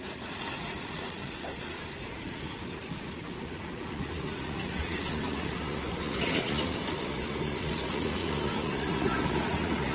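Goods train's open wagons rolling past close by: a steady rumble of steel wheels on the rails, with brief high-pitched wheel squeals coming and going.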